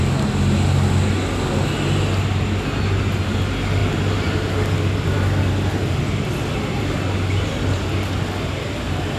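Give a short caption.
Steady low hum of a running engine, with background noise.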